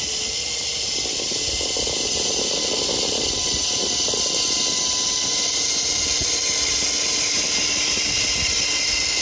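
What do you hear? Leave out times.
Electric motor and gear whine of an RC monster truck (Tamiya Clodbuster) driving through snow, growing louder as it comes close.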